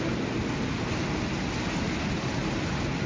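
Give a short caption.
Steady rushing and splashing of water from rows of small ground-level fountain jets spraying up from a paved floor.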